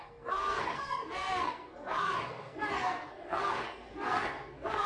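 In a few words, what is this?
group chant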